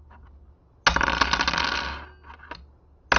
Sound effects > Objects / House appliances
METLImpt-Blue Snowball Microphone, CU Jaw Harp, Drops, X3 Nicholas Judy TDC
A jaw harp drops three times.
Blue-brand, Blue-Snowball, drop, foley, jaw-harp, metal